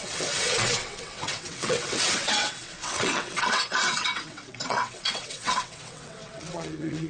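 Shrine objects and bottles being knocked about and smashed: a run of sharp knocks and bangs with metal and glass clattering, clinking and breaking.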